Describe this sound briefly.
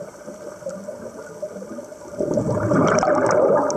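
Scuba diver breathing underwater through a regulator.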